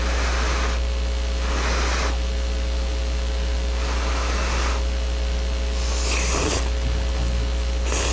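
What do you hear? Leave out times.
A man slurping cup ramen noodles and breathing hard through his nose as he eats.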